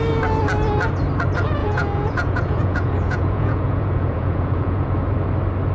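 Geese honking, a quick run of calls that thins out and stops about three seconds in, over the steady low hum of a car on the move.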